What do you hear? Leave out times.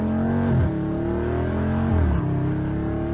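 Catless Dodge Charger Scat Pack's 6.4-litre HEMI V8 exhaust, heard from the cabin under part throttle while accelerating.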